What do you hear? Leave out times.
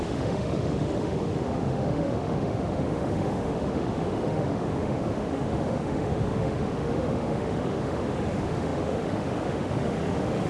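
Sea surf breaking on a sandy beach: a steady, rushing wash of waves with no single crash standing out.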